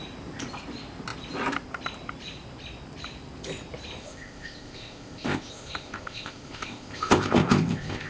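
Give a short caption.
Puppies splashing as they walk and scramble in shallow water in a plastic kiddie pool.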